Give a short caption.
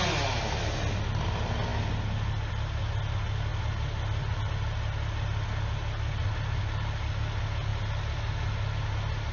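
A crane truck's engine runs steadily.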